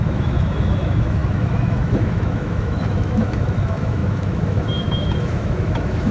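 Loud, steady low rumbling noise, with faint scraping or clatter near the end.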